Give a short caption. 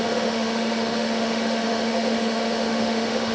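Steady mains electrical hum from the variac and dimmer circuit feeding two incandescent lamps: a constant low buzz with many overtones, unchanged as the dimmer is turned.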